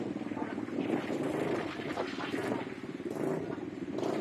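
Steady low drone of a motor vehicle engine running nearby in street traffic, with voices faintly in the background.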